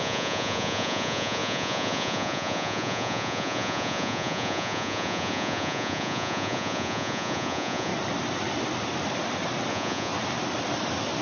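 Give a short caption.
River water rushing over rock slabs in a small cascade, a steady, even rush of water.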